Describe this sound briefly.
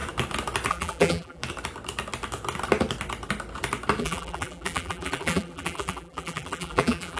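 Rapid, continuous typing on a mechanical keyboard with red linear switches, keys clacking in quick irregular runs.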